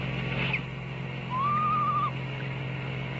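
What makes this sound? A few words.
owl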